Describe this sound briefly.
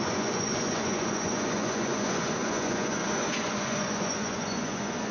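Steady rushing noise of an Indian Railways express coach rolling out of a station, heard from its open doorway.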